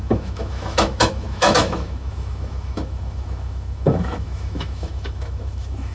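A log being turned on a sawmill bed with a cant hook: a string of short wooden knocks and clunks as the log and the tool's handle shift on the steel bed, the loudest a pair about one and a half seconds in and another about four seconds in.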